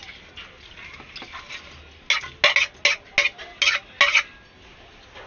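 Small mourala fish tipped from a plate into a non-stick kadai of oil and water, with a run of sharp clicks and taps as the plate and fish knock against the pan from about two seconds in, then a couple of spoon taps against the pan near the end.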